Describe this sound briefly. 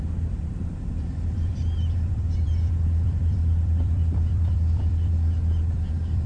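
Steady low rumble of an idling vehicle engine.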